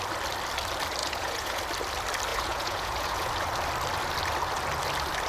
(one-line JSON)
{"title": "Listening by the stream through the Glen of the Downs Nature Reserve, Co. Wicklow, Ireland - The stream through the Glen", "date": "2017-07-29 13:30:00", "description": "This is the sound of the stream running through the Glen of the Downs, combined with the stream of traffic that runs through the N11. Recorded with EDIROL R09.", "latitude": "53.14", "longitude": "-6.12", "altitude": "117", "timezone": "Europe/Dublin"}